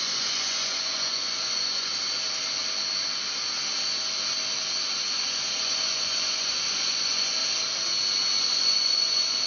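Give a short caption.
A CNC milling machine's spindle runs at speed with a steady high-pitched whine as a fine engraving bit cuts lettering and symbols into a wooden instrument panel.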